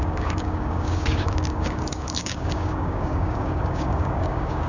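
Puma gnawing and biting a damp, swollen OSB board, with irregular crunching and cracking clicks from the wood, loudest a little past one and a half seconds in.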